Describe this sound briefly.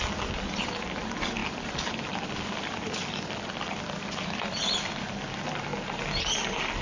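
Light rain pattering and dripping.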